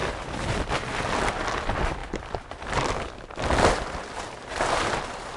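Irregular rustling and crinkling of a plastic vapour-brake membrane being handled and laid over a roof beam, with a few short knocks.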